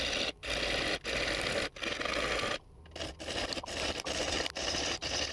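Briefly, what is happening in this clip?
A gouge cutting into a spinning silver maple bowl blank on a wood lathe, a continuous loud scraping, shearing sound as shavings are thrown off. It runs in long passes with brief breaks as the tool lifts off.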